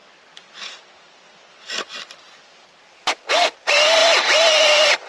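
Cordless drill boring a hole through a wooden board, about 1 1/8 inch across to take the antenna pole. It starts a little past three seconds in with two short trigger pulls, then runs in longer spells with a steady motor whine over the noise of the bit cutting wood.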